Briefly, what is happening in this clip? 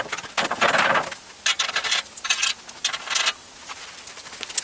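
Steel truss-beam parts being handled and fitted by hand: irregular metallic clinks, knocks and scrapes of steel rods and plates.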